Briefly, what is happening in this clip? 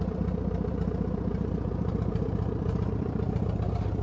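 Ford Major tractor engine running steadily as the tractor descends a slope slowly in low gear.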